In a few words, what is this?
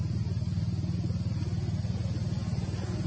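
engine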